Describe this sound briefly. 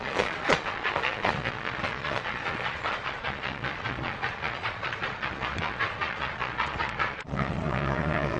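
Passenger cars of a train rolling past close by, their wheels clicking rhythmically over rail joints, the sound fading as the train draws away.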